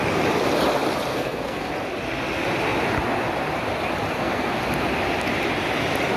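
Artificial wave-pool surf: waves breaking and churning around the bathers, a steady rush of water.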